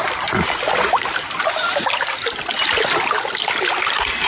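Shallow river water splashing and sloshing around wading legs and a landing net, in many small irregular splashes.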